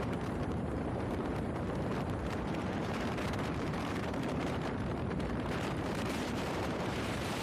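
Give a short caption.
Strong wind buffeting the microphone.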